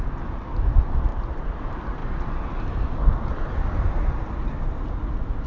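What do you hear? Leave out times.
Wind buffeting the microphone of a handlebar-mounted camera on a moving bicycle, a gusty low rumble over road and traffic noise.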